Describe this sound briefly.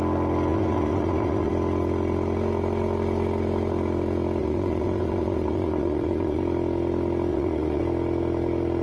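2017 Ford Mustang EcoBoost's 2.3-litre turbocharged four-cylinder engine idling steadily just after start-up, heard through a muffler delete with 3-inch pipes and tips.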